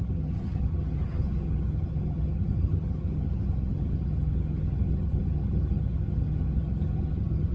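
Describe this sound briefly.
A steady low hum, unchanging throughout, with nothing else standing out above it.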